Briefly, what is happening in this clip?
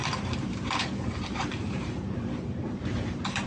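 Light, irregular clicks and taps of a plastic camera flash unit being handled and turned over in the hands.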